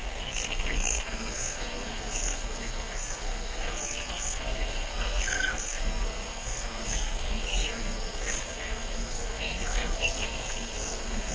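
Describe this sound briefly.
Evening insect chorus.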